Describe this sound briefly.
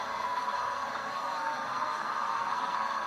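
1/14-scale CAT 330F full-hydraulic RC excavator at work, its hydraulic pump whining steadily with small shifts in pitch as the arm and bucket move.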